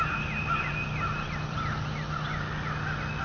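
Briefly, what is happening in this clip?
Strutting wild turkey gobblers.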